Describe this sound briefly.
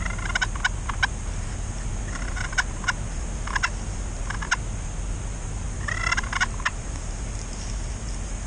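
Pot-style friction turkey call worked with a wooden striker, imitating a hen.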